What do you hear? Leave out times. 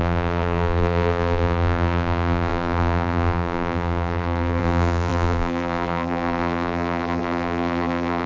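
Diesel engine of a Scania-chassis Busscar Vissta Buss LO coach running steadily, loud and close. Three brief hisses of air come through it.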